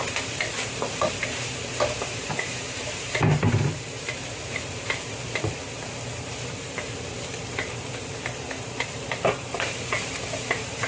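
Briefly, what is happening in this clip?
Ground meat sizzling in hot oil in a wok as a wooden spatula stirs and scrapes it, with frequent sharp clicks and taps of the spatula on the pan.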